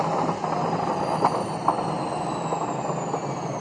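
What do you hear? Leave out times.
F-15E Strike Eagle's twin jet engines whining as the jet rolls down the runway after landing, the whine falling steadily in pitch and fading as it moves away.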